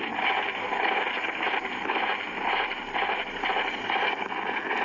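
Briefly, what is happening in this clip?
Garbled playback from a damaged video CD coming through laptop speakers: a loud, steady rushing noise that flickers rapidly, with no intelligible speech.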